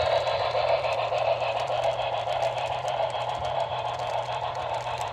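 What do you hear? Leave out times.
HO-scale model passenger cars rolling along metal track: a steady rushing rumble of the wheels with fine rapid clicking, fading slowly as the train moves away.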